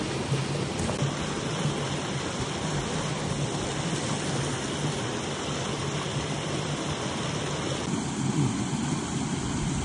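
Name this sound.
river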